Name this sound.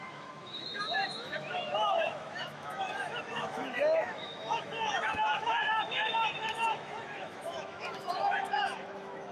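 whistle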